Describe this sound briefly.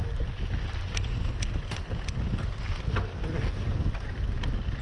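Wind buffeting the microphone of a bike-mounted camera on a moving mountain bike, a steady low rumble with scattered clicks and rattles from the bike on the rough dirt road.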